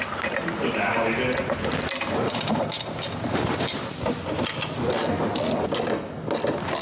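Ratchet wrench clicking in rapid, irregular runs as bolts are driven in to mount a steel door-hinge step, with metal hardware clinking.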